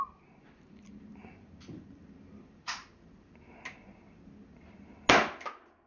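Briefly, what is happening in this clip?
Shots from an MR35 Punch rubber-ball launcher firing black-powder charges in a five-shot string.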